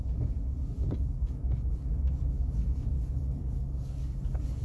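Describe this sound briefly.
Ford Wildtrak pickup truck on the move, heard from inside the cab as a continuous engine and road rumble.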